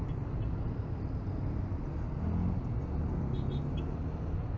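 Yamaha NMAX scooter's single-cylinder engine running as the scooter picks up a little speed in slow traffic, a steady low rumble mixed with road and traffic noise.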